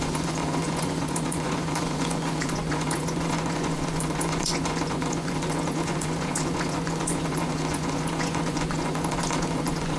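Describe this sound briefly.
Thin stream of water running from a bathtub faucet and splattering into the tub, a steady hiss with a low hum underneath.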